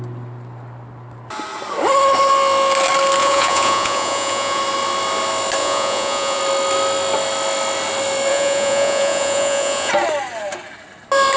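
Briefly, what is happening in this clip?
Timco LS6T-52 electric hydraulic log splitter.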